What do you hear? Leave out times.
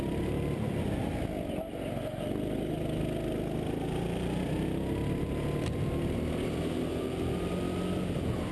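Go-kart's small petrol engine running hard, recorded on board: its pitch climbs steadily along each straight and drops back into each corner, several times over.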